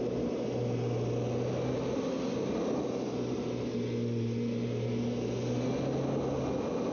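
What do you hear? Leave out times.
Kirby G6 upright vacuum cleaner running steadily while sucking up wood shavings from carpet, its motor hum shifting in pitch now and then as the load on the nozzle changes.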